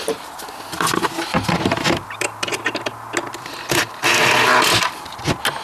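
Cordless drill-driver driving the pre-fitted hinge screws of a cupboard door into the unit's wooden panel, in two short runs, the second and louder one about four seconds in. Scattered clicks and knocks of the door and panel being handled.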